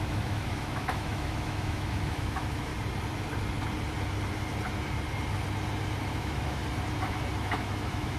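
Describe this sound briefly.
Fire trucks' diesel engines idling with a steady low rumble.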